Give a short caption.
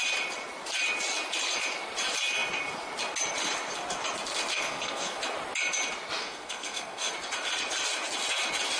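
Stiff polyester farm wire scraping and clicking against a steel pole as it is wrapped around it and knotted by hand, in irregular light, sharp strokes.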